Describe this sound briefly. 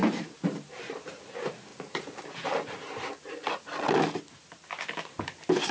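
Irregular knocks, thumps and rustles from things being handled and moved about.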